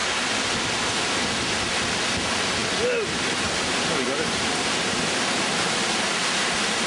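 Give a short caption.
Tropical cyclone wind and heavy rain: a loud, steady rushing noise as gusts tear through trees and rain pours down.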